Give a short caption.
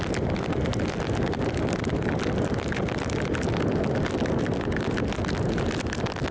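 Steady rush of wind buffeting the microphone on a moving 2007 Triumph Sprint ST 1050, its three-cylinder engine running underneath at a steady cruising speed, with tyres on a wet road.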